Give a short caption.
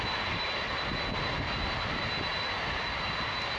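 Boeing 747 four-engine turbofans at takeoff thrust.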